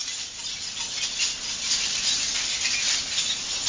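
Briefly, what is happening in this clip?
Lumps of incinerator bottom ash clinking and rattling against each other.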